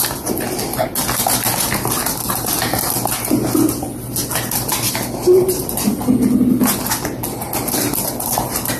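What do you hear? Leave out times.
Small dog's claws clicking and pattering on a hard wood-grain floor as she spins and bites at her own tail, which is bothering her. A few brief low sounds from the dog come in between the clicks.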